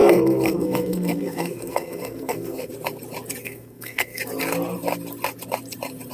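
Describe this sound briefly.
Close-miked biting and chewing of wet chalk coated in green chalk paste: sharp wet crunches and mouth clicks throughout.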